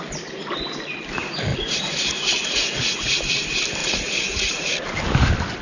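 Stream water running, with wind rumbling on the microphone and a few short chirps. About one and a half seconds in, a rapid, even ratcheting buzz starts, runs for about three seconds and stops abruptly.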